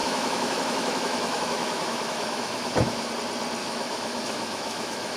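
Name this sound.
car engine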